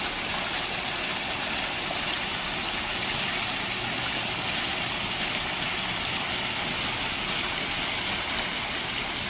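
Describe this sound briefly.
Water from a garden fountain and small cascade splashing into an ornamental pond.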